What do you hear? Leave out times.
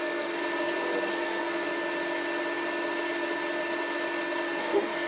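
SawStop 1.75 hp cabinet table saw running at a steady hum while boards are fed past the blade.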